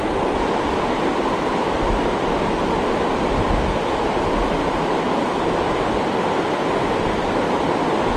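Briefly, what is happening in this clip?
Steady rush of a salmon river's flowing water, running high after rain.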